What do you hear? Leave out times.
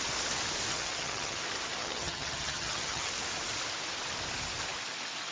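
Steady rushing of running water.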